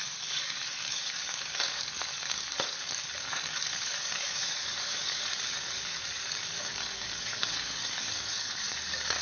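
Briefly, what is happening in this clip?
Salmon strips shallow-frying in oil in a nonstick pan: a steady sizzle with fine crackling, joined by light clicks of a metal turner as the pieces are flipped.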